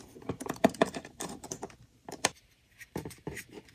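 A small precision screwdriver clicking and scraping in the screws of a Conner CP2045 2.5-inch hard drive's case, with light irregular taps of fingers handling the drive; a sharper click comes about halfway through.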